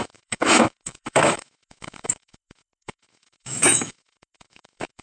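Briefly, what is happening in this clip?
Rustling and scraping of a rolled printed sack being pulled out of a woven plastic basket and handled, in several short bursts with a few light clicks.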